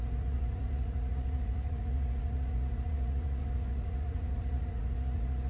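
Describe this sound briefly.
Bus running steadily: a constant low hum with several steady tones that hold the same pitch throughout, with no revving or gear changes.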